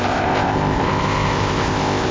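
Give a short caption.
FPV quadcopter's motors and propellers whining as heard on board, the pitch wavering up and down as the throttle changes, over a loud steady rush of wind and vibration noise.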